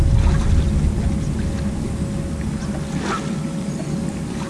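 Bass-boat ambience on the water: a low rumble of wind and lapping water that eases off, with a faint steady hum throughout. There is a brief faint rustle about three seconds in.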